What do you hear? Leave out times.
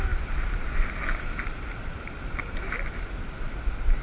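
Jostling and rubbing noise from a GoPro in its housing riding on a walking dog's harness, with a steady low wind rumble on the microphone and a few light clicks.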